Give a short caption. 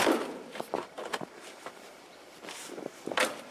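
Snow being scraped and shoved with a long-handled tool.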